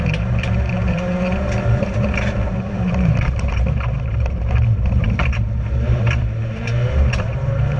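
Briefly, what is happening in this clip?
Competition car's engine heard from inside the stripped cabin, revving up and dropping back again and again through gear changes and lifts around a tight course. Short clattering knocks sound over the engine now and then.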